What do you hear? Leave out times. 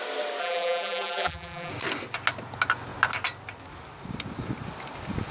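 Scattered metal clicks and clinks of a swivel spark-plug socket and wrench as a new spark plug is seated in the socket and tightened into the cylinder head. A steady low hum runs underneath and breaks off abruptly at several points.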